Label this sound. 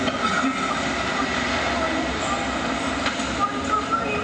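siren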